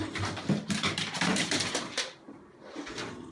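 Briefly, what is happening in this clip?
A frightened dog pulled on a leash off a ledge onto a hard floor.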